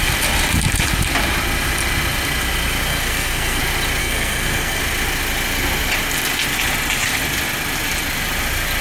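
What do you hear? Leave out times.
Nissan Juke's engine idling and creeping at low speed as the car is eased back and forth into a parking space, a steady low running sound.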